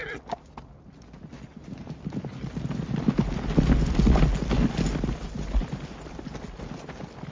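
A group of horses galloping on packed dirt, a dense clatter of hoofbeats that builds to its loudest a few seconds in and then eases off as the riders slow.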